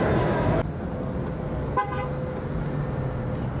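City street traffic noise with a short car horn toot about two seconds in. Under a second in, louder indoor crowd noise cuts off abruptly.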